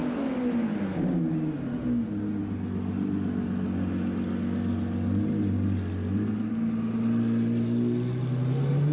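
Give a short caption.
Ferrari 812 Superfast's V12 engine as the car drives slowly.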